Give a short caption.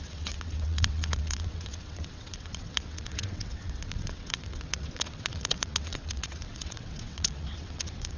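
Wood fire in a fire pit crackling, with irregular sharp pops throughout.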